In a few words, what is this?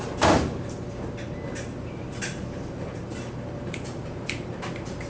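washing machine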